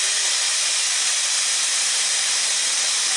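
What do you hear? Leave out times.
LMS Black 5 steam locomotive 44806 hissing steam loudly and steadily as it starts away with its train.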